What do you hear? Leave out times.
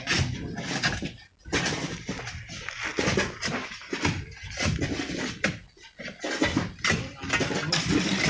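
Irregular scraping and clattering of sand and gravel being prised loose from a quarry cliff face with long poles and falling down it.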